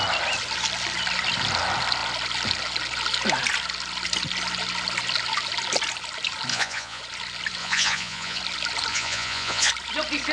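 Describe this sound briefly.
Water trickling and pouring, as from a stream or spring.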